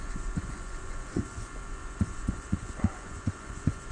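Soft low thuds, irregular, two or three a second, from a stylus tapping a drawing tablet as a word is handwritten, over a steady electrical hum.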